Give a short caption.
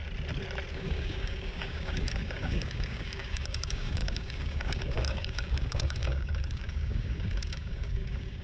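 Bicycle rattling and clattering as it rides down a rough dirt trail, with many sharp knocks from the bumps over a constant low rumble.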